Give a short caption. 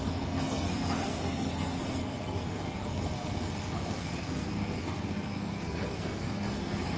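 Diesel engines of hydraulic excavators and dump trucks running steadily under work.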